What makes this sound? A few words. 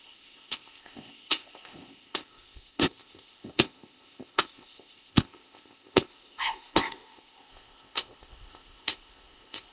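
hand tool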